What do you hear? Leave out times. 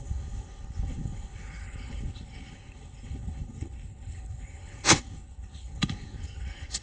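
Compound bow with a self-loading arrow magazine shooting.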